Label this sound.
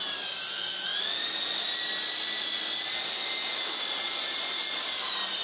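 RC helicopter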